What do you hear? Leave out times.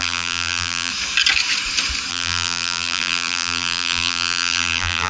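Skis shifting and scraping on packed snow over a steady hiss: a few short scrapes.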